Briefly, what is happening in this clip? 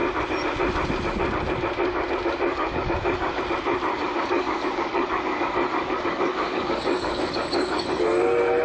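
Sound-unit whistle of a Piko White Pass & Yukon Route G-scale model steam locomotive.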